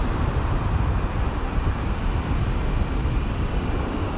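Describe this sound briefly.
Strong wind buffeting the microphone, a steady low rumble and rush, over the surf of waves breaking on the beach.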